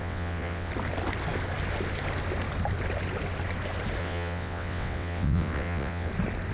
recording with 2 x neumann km184, AB, stereo on 2008.01.12, 01:00 in the morning, low wind, silence